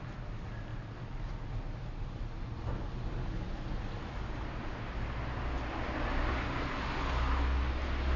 Ascolto il tuo cuore, città. I listen to yout heart, city. Several chapters **SCROLL DOWN FOR ALL RECORDINGS** - Autumn shopping afternoon in the time of COVID19: Soundwalk
"Autumn shopping afternoon in the time of COVID19": Soundwalk
Chapter CXLV of Ascolto il tuo cuore, città. I listen to your heart, city
Monday December 7th 2020. Short walk and shopping in the supermarket at Piazza Madama Cristina, district of San Salvario, Turin more then four weeks of new restrictive disposition due to the epidemic of COVID-19.
Start at 4:37 p.m., end at h. 5:17 p.m. duration of recording 40’01”''
The entire path is associated with a synchronized GPS track recorded in the (kml, gpx, kmz) files downloadable here: